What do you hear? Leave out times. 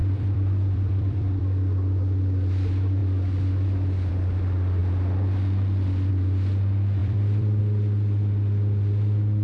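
Motorboat engine running steadily under way, with wind on the microphone and water noise.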